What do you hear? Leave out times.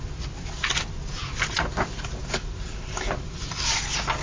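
Paper pages of a picture book rustling and crinkling as the book is handled and a page is turned, in a series of short rasps.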